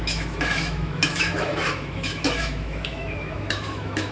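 Metal spoon stirring prawn gravy in a metal pan, clinking and scraping against the pan again and again, over a low steady hum.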